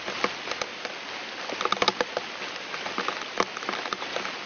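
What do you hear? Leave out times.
Steady heavy rain falling on the forest floor and puddles, with many scattered sharp ticks and knocks.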